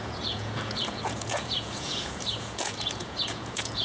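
A bird calling outdoors: a steady series of short, high chirps, about three a second, over a low background hum. A few sharp clicks cut in, the loudest about three seconds in.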